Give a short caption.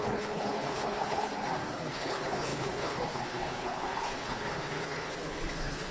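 Several Rotax 125 cc two-stroke racing kart engines running together as the karts race past. Their pitch repeatedly climbs and drops as the drivers rev up and lift off.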